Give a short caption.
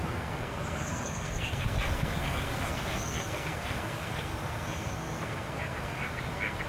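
Acorn woodpeckers calling: faint, raucous repeated calls mixed with short high chirps.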